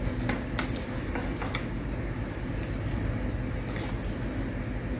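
Sticky sauce-glazed chicken pieces being handled and arranged on a plate: a few light clicks and soft squishes over a steady low hum.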